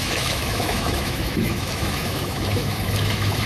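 Lakeshore ambience: a steady rush of light wind on the microphone and small waves at the water's edge, with a few faint ticks.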